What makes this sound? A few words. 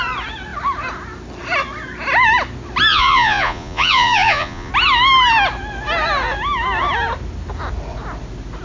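puppy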